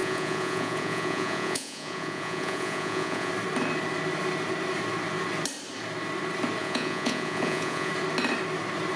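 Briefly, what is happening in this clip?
A hand hammer striking an H13 hammer-eye punch held in tongs, driving it into a hot steel block on the anvil.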